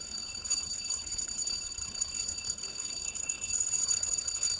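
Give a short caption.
Electric warning bell at a ship lock ringing continuously, signalling that the lock gates are moving.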